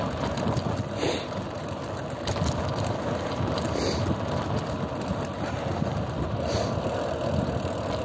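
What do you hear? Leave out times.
Wind buffeting the microphone over the road rumble of a bicycle ride, with scattered clicks and rattles.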